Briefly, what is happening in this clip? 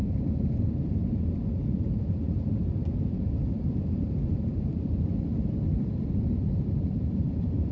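Steady low rumble of an Airbus A321's engines and rushing air, heard inside the passenger cabin as the jet climbs out.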